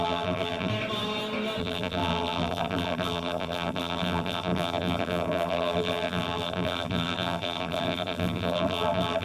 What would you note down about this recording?
During the festival of Durga, Hindus gather every evening to celebrate the Goddess.